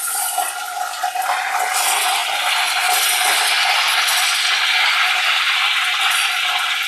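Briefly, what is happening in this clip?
Washing up at a kitchen sink.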